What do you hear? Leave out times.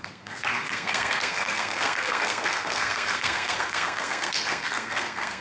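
Audience applauding.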